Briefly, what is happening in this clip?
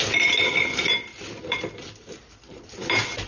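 Dishes, utensils and kitchenware being handled.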